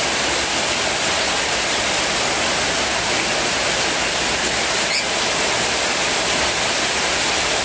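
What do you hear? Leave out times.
Heavy tropical downpour: a loud, steady hiss of pouring rain.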